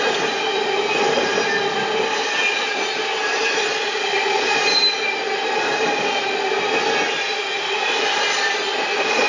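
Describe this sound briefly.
Freight cars of a Canadian Pacific coal train rolling steadily past, with a continuous rumble of steel wheels on rail and a steady high-pitched wheel squeal riding over it.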